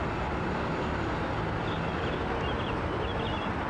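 Steady outdoor background noise, with faint bird chirps about two to three seconds in.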